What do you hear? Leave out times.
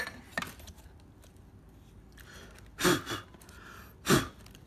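Tools handled on a workbench: several sharp clicks and knocks as a soldering iron and metal tweezers are set down and picked up.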